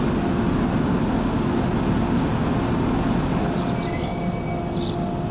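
103 series electric train running slowly past: a steady low rumble of wheels and motors with a faint hum. A few faint high chirps sound about two-thirds of the way through.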